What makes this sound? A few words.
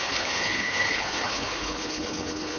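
sanding sponge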